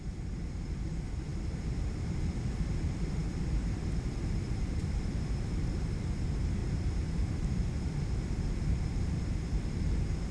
Soundscapes > Other
250829 022244 SA Airplane landing Binaural
Airplane landing (binaural, please use headset for 3D effects). I made this binaural recording while sitting almost in the back of an airplane ready for landing. First, one can hear the airplane flying slowly while some passengers are caughing, and the pilot’s announcement for landing at #00:26. Then, the plane will continue its way, and will land at #9:21. The recording continues until the aircraft slows down. Recorded in August 2025 with a Zoom H5studio and Ohrwurm 3D binaural microphones. Fade in/out and high pass filter at 60Hz -6dB/oct applied in Audacity. (If you want to use this sound as a mono audio file, you may have to delete one channel to avoid phase issues).
aircraft, airplane, ambience, announcement, atmosphere, binaural, engine, field-recording, flight, fly, flying, jet, landing, noise, passengers, people, plane, Saudi-Arabia, soundscape, travel, travelling, trip, voices